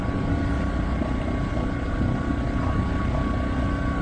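A motor running steadily, a hum with a steady high whine and no change in speed.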